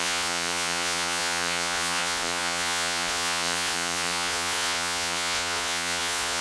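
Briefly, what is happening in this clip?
Steady rain falling, an even hiss with no separate drops standing out.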